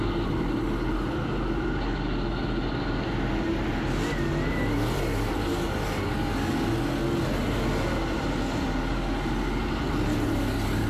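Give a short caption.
Several dirt-track modified race cars running hard in a pack, their V8 engines at high revs.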